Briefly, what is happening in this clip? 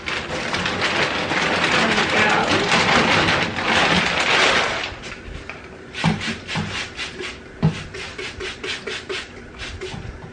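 Loose coconut-fibre substrate pouring from a plastic bag into a glass tank: a steady rustling hiss with the bag crinkling.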